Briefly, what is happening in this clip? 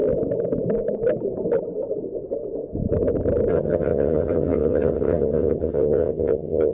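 Underwater sound picked up through a camera housing.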